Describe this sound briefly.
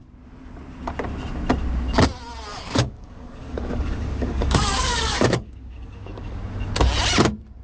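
Cordless drill-driver running in short bursts, some with a whine, as it drives screws into the metal cover of a hybrid battery pack, with clicks and knocks between bursts.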